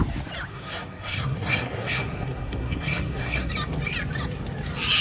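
Turquoise-fronted amazon parrots calling in short, repeated squawks while feeding. There is a flurry of flapping wings at the start and another near the end.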